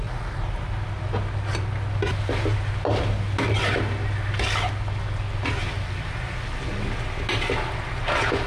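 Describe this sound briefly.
Metal spatula stirring and scraping chicken pieces around a steel wok over a sizzle, with sharp, irregular clacks of the spatula against the pan and a low steady hum underneath.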